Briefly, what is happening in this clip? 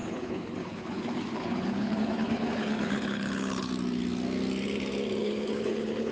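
Racing car engines running at low revs as the cars roll slowly past.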